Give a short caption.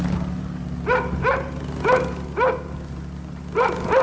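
A dog barking over and over in quick runs of short barks.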